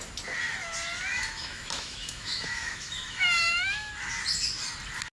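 Domestic cat meowing: two calls, about half a second in and again near three and a half seconds in, the second louder.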